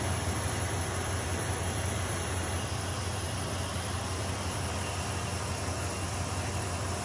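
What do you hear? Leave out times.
2002 Dodge Ram 1500 pickup's gasoline engine idling steadily with the hood open, a constant low hum without revving.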